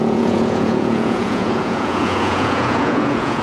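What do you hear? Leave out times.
Busy road traffic with heavy trucks and motorcycles passing one after another.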